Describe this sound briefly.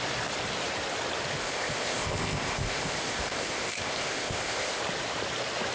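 River current flowing steadily.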